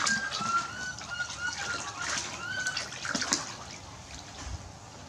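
Water from a garden hose pouring and splashing into a plastic basin, with a few sharp splashes as a young macaque moves in the water. Thin, high squeaky chirps come and go in the first half.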